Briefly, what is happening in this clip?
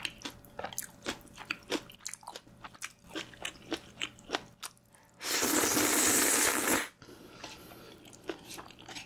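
Close-miked eating sounds of Chapagetti black-bean noodles.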